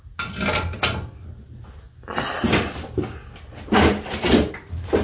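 Tongue-and-groove pliers handled on copper pipe fittings: a series of sharp metallic clicks and knocks, the loudest a little past three and a half seconds in and several more close together near the end.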